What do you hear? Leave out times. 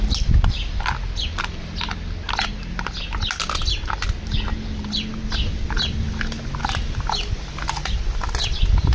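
Bull terrier chewing a dried beef trachea chew.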